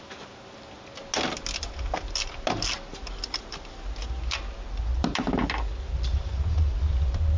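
Irregular sharp metallic clinks and rattles of a 3/8 ratchet and socket working a manual transmission's fill bolt loose, about half a dozen knocks spread over a few seconds, with a low rumble building up from about halfway.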